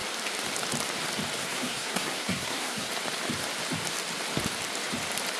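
Steady shower rain falling, with a few soft low thuds scattered through it.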